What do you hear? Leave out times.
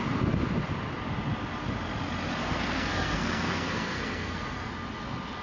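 Cars driving past with wind on the microphone.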